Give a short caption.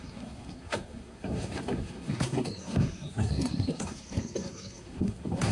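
Boxing gloves landing punches, and feet moving on wooden decking, during sparring: a run of sharp thuds at irregular intervals.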